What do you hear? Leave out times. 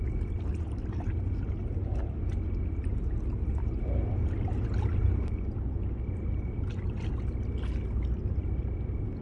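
Seawater lapping against a rocky shore over a steady low rumble.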